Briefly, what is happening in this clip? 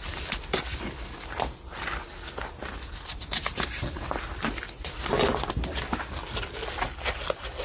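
Kitchen knife trimming fat from a raw whole duck on a wooden chopping block: scattered taps and knocks of the blade on the wood and the wet rustle and tearing of skin and fat as the carcass is handled.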